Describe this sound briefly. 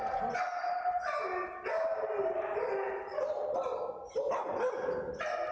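Kennel dogs barking and howling together in a constant loud din.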